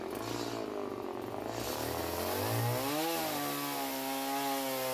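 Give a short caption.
Stihl two-stroke chainsaw cutting into a wood log, its engine pitch dropping and climbing again several times as the throttle is eased and squeezed.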